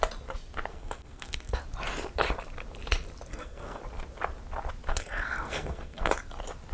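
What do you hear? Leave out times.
Close-miked chewing of a mouthful of chicken biryani rice eaten by hand.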